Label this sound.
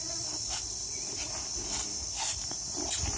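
insects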